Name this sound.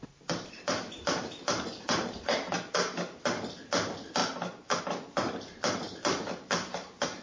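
hand plane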